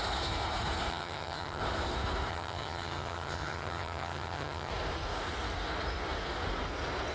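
Steady, even rumble of a large passing vehicle, easing off slightly over the first few seconds.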